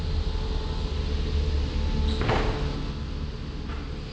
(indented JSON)
{
  "title": "haan, böttinger str, fa mohr, holzzuschnitt",
  "latitude": "51.19",
  "longitude": "7.00",
  "altitude": "136",
  "timezone": "GMT+1"
}